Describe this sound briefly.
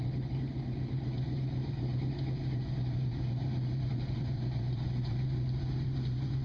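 1965 Chevrolet C10's 327 small-block V8 with a Comp cam, idling steadily through Flowmaster mufflers with a deep, even exhaust note that holds the same pitch throughout.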